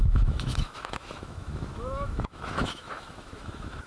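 Wind buffeting an action camera's microphone and rattles from riding a rough track, loudest in the first second, with a short pitched squeal about two seconds in and a sharp knock just after.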